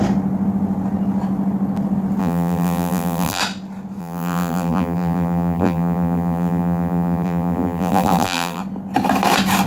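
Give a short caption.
Kitchen knife cutting a peeled onion on a ceramic plate: a series of sharp, irregular knocks and clicks as the blade hits the plate, over a steady low hum.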